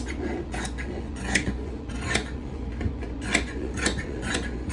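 Fabric shears snipping through fabric in a string of short, sharp cuts, about two a second in an uneven rhythm, with the sharpest cut near the end.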